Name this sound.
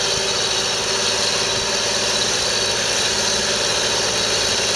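tractor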